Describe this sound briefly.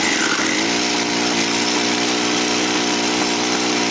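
Air-cooled VW flat-four (1745cc) with twin Dellorto FRD 34 carburettors running at idle on 50 idle jets.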